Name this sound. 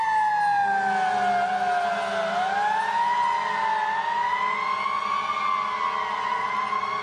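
siren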